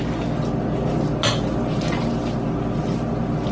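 Metal fork stirring a thick, wet, batter-like grain-and-lentil burger mixture in a large ceramic bowl, with one sharp clink of the fork against the bowl about a second in.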